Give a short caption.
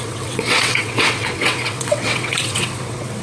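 Close-up crunching and chewing of Takis rolled corn tortilla chips, in spells of rapid crunches with short pauses between mouthfuls.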